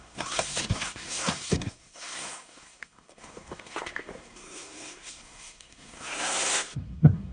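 Canvas of a Naturehike 12X air tent rustling and being handled while the tent is pitched, with scattered clicks. A hiss swells near the end and stops abruptly, followed by one low thump.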